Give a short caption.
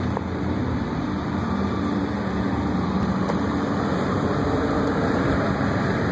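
Engine of a utility bucket truck idling steadily, with street traffic noise under it.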